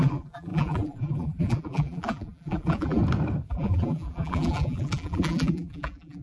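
Diecast toy truck cabs being handled: a rapid, irregular run of small clicks and knocks of metal and plastic against each other and the tabletop, dying away near the end.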